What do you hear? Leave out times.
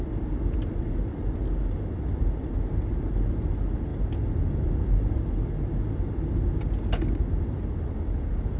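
Steady low rumble of road and engine noise heard from inside a moving car, with a few faint ticks and clicks.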